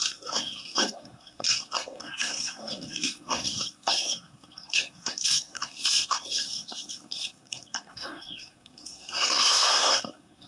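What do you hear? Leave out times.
Close-miked eating sounds: fingers squishing and mixing rice with egg curry on a steel plate, together with chewing, as a steady run of short wet clicks and crunches.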